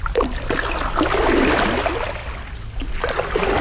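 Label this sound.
kayak paddle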